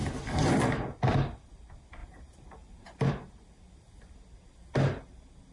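A soft rubbing scrape, then three short knocks a couple of seconds apart, as the hare sculpture on its round turntable board is turned and handled on the table.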